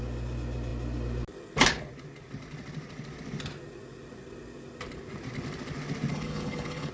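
An industrial overlock machine's motor runs with a steady hum for about two seconds and cuts off abruptly. A sharp click follows, then an industrial single-needle lockstitch machine stitches knit fabric more quietly.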